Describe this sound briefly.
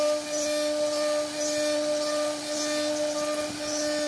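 CNC wood-carving router spindle running with a steady high whine while the bit cuts into wood, with a fluctuating rasp of cutting on top.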